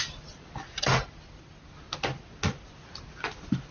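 Oracle cards being drawn from a fanned deck and laid down: a few faint, sharp card clicks and snaps, the two loudest near the start and about a second in, then several softer ones.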